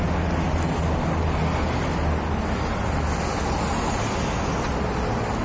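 A steady, high-pitched insect chorus, like crickets, drones without a break, over a low, uneven rumble.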